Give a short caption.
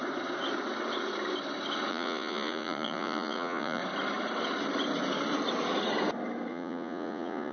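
Radio-controlled Leopard 1 model tanks driving, with a steady engine-like running sound from the models.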